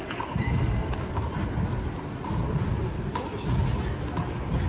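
Sports-hall ambience on an indoor wallball court: scattered thuds of a small rubber ball hitting wall and floor, a few brief high squeaks, and a low murmur of the hall.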